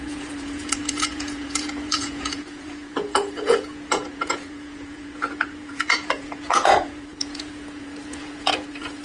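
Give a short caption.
Scattered light clinks and taps of small metal ignition parts and tools being handled, over a steady low hum.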